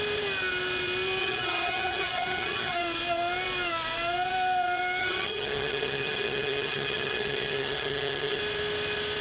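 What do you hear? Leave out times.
Table-mounted router running at high speed with a steady whine as boards are fed past the bit to cut panel grooves. The pitch drops and wavers under load during each pass, four passes in all, and rises back to a steady pitch between them.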